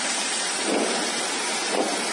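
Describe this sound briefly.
Ground fountain firework spraying sparks with a steady, loud hiss.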